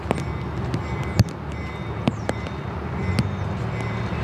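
Diesel locomotive running some way off, a steady low drone, with several sharp clicks over it, the loudest about one and a half seconds in.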